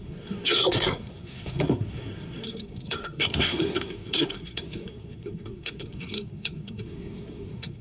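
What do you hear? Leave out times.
Ratchet socket wrench clicking in irregular bursts, with knocks of metal tools, as nuts and hose-clamp screws are tightened on a boat's engine seacock fitting.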